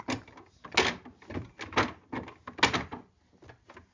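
Small wooden cabinet door being banged and rattled by a toddler: loud wooden knocks about once a second with lighter clicks between, dying down after about three seconds.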